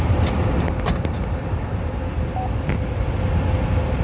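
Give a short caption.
Steady low rumble of a 2011 GMC Acadia's V6 idling, heard from inside the cabin.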